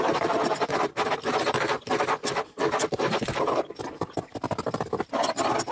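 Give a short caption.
Carbon fibre cloth being smoothed with gloved hands and worked with a small roller over a resin-coated wing core, making a dense scratching rustle.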